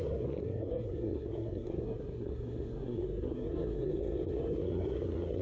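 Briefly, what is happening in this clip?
Honda NC700 parallel-twin motorcycle engine running at low revs on a loose gravel dirt road, its pitch rising and falling several times with the throttle, over a constant low rumble and clatter from the bike.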